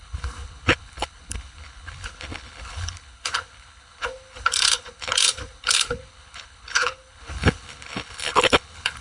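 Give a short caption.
Hands handling the scooter's ignition parts and wiring: scattered clicks, taps and rubbing of small metal and plastic pieces.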